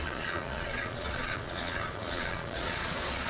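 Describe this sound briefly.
Rusty old machine running on a test run.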